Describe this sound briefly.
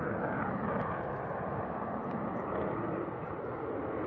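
Aircraft flying past.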